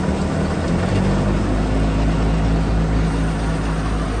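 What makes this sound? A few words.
tractor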